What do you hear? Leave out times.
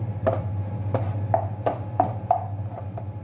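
Wooden spatula stirring chopped tomatoes and onions in a nonstick frying pan, with irregular knocks and scrapes against the pan, over a steady low hum.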